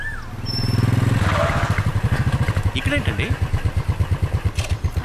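Motorcycle engine coming in, loudest about one and a half seconds in, then idling with an even, fast thumping pulse of about ten beats a second.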